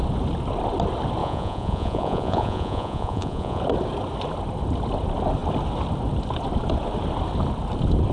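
Raft paddles stroking through calm river water, a steady splashing wash with a few sharp knocks. Wind rumbles on the microphone, stronger near the end.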